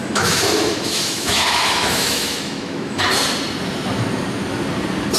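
CNC vertical milling machine running a hole-drilling cycle behind its closed enclosure, humming steadily. Four sudden bursts of hissing spray come as coolant blasts against the enclosure and its window, the longest about a second and a half.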